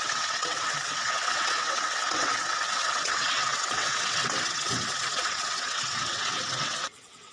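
Chicken pieces and onion sizzling in hot oil in a wok, with a spatula stirring and knocking against the pan in several sharp clicks. The sizzle cuts off abruptly near the end.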